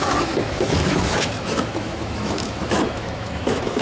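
Cardboard packaging being handled: a long boxed fender scraping and rustling against the shipping box as it is lifted out, with several sharp knocks and bumps, the loudest near the end.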